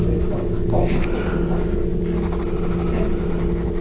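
Pencil drawing on paper: the scratch of graphite strokes laying in shading, over a steady low hum.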